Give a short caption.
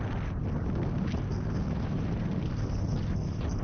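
Harley-Davidson Dyna Street Bob's V-twin engine running at highway speed, under loud, steady wind buffeting on the microphone.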